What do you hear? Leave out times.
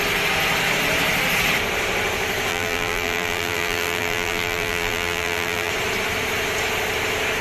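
Steady machine hum with a few held tones, with no strokes or rhythm.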